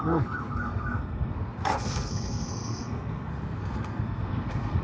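Birds calling over a steady low rumble: a quick series of chirps in the first second or so, then a sharp call about two seconds in that runs into a high, rapid trill lasting about a second.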